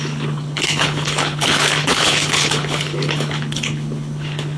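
Plastic bag of frozen fries crinkling as it is handled, mostly between about a half and two and a half seconds in.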